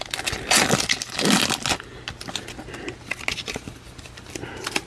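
Wrapper of a Topps baseball card pack being torn open and crinkled by hand. The tearing comes in bursts during the first two seconds, followed by a few lighter crinkles.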